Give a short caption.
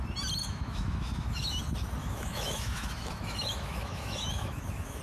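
Brushed-motor 1/16 RC stadium truck (BLACKZON Slayer) driving over loose dirt, with scattered clicks and rustles from the tyres and chassis over a low rumble. Birds chirp now and then.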